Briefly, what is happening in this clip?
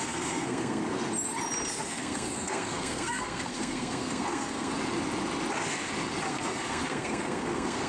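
Automated side-loader garbage truck's diesel engine running steadily as it pulls up to the curbside carts, with scattered knocks and short squeals and a hiss of air brakes.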